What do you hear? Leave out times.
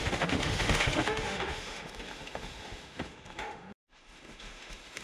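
Downhill mountain bikes rattling down a rocky dirt trail: tyres crunching over stones and roots, with irregular clicks and knocks from chain and frame.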